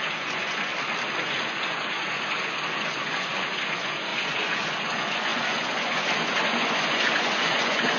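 Steady, even hiss of water, like falling rain, without breaks.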